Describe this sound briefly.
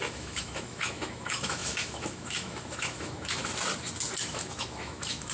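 Close-up eating sounds: chewing of noodles and fried Spam, with scattered small clicks.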